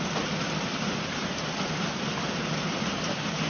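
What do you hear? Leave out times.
Steady heavy rain falling on forest leaves, a dense even patter of drops.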